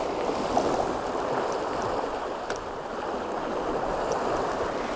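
Sea swell washing over shore rocks: a steady rush of churning, foaming water.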